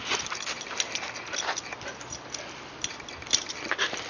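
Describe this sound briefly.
A dog whimpering and yipping in short, scattered bursts, excited over a game of frisbee fetch, with many small scuffs and rustles of movement over dry grass and leaves.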